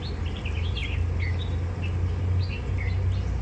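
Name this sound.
bird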